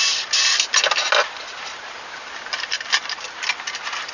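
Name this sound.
cordless drill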